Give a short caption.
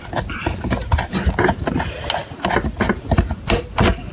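Irregular small clicks and taps of hands working a screwed-on rubber foot on the sheet-metal base of a small ceramic electric hob.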